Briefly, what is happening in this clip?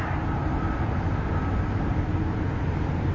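Interior of a moving rail passenger car.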